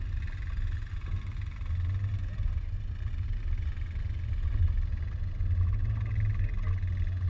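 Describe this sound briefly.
Land Rover Discovery 2 running at low speed on a rough dirt trail: a steady, deep engine and drivetrain rumble with little change in pitch.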